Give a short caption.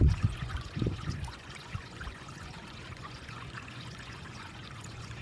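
Shallow stream water running thinly over a flat rock slab: a faint, steady trickling hiss.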